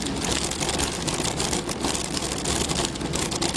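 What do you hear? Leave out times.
Mountain bike being ridden along a damp woodland trail: steady crackle of tyres on the wet track with constant fine rattling from the bike.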